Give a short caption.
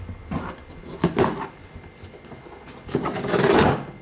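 A knife slitting packing tape on a cardboard box: a few sharp clicks and taps.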